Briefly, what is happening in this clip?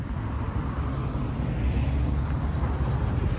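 Street traffic noise.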